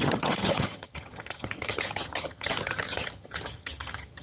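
Crinkling of a plastic dog-tag blind pack being handled and pulled at while trying to open it: irregular crackles, louder in the first second and softer after.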